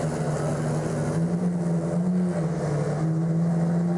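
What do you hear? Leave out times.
Ferrari V12 race car engines from the XX programme idling.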